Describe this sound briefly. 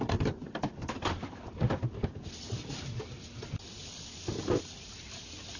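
Metal spatula and spoon scraping and knocking against a frying pan as rice with diced ham and mushrooms is stir-fried.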